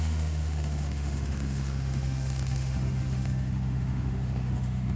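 A large piston engine running steadily at low speed. Its pitch settles slightly lower about half a second in, and a hiss over it drops away about three and a half seconds in.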